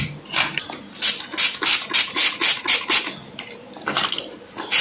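Brush scrubbing a circuit board wet with cleaning solvent, in quick scratchy strokes about four a second, pausing, then a few more strokes near the end: cleaning flux, oxide and carbon residue off freshly soldered joints.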